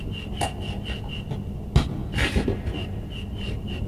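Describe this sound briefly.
Hands rubbing and rustling electrical cable and setting a plastic lamp holder on a workbench, with a few sharp knocks.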